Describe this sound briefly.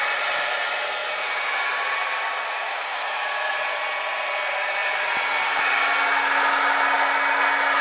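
Handheld hair dryer running steadily, its fan blowing a jet of air with a steady hum.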